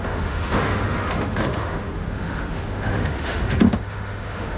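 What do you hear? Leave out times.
Scrap metal being unloaded from a pickup truck bed: repeated clanging and clattering as metal pieces are thrown down and dragged across the steel bed, with a steady low hum underneath.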